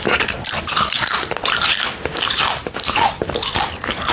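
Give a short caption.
A thin, crisp fried plantain chip being bitten and chewed, a dense run of sharp crunches and crackles.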